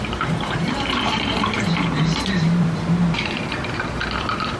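Tea poured from a glass teapot into a glass of ice, trickling and dripping over the ice cubes, with a few light clinks in the glass near the end.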